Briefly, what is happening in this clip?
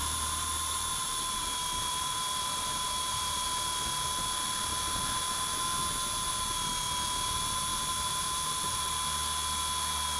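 WLToys V912 RC helicopter's electric motor and rotors running in hover, heard close up from a camera on the helicopter itself: a steady high whine whose pitch dips slightly now and then, with a low rumble that comes and goes.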